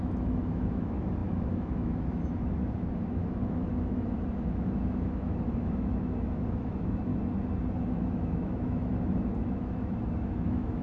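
Steady noise of city and highway traffic heard from high up, an even low wash with no single vehicle standing out.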